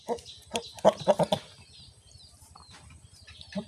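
Billy goat's short, rapid courtship grunts while nosing a doe. They come in a quick run of about six in the first second and a half, and one more near the end.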